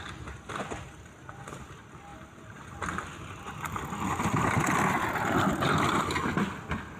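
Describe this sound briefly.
Mountain bike ridden past along an overgrown dirt trail, its tyres rolling through the undergrowth.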